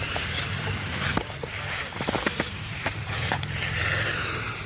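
1/10-scale electric dirt-modified RC cars with 17.5-turn brushless motors running laps on a clay oval: a steady high motor whine and tyre hiss, loudest in the first second or so as a car passes close, with scattered sharp clicks.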